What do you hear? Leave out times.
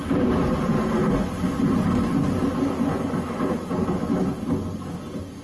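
Rolling thunder rumbling.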